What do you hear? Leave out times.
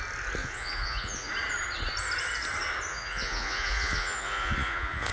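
Many crows cawing together in an unbroken din, with a few higher songbird notes over it and low rumble from wind or walking on the microphone.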